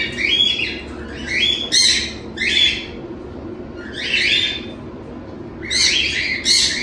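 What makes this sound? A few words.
parrot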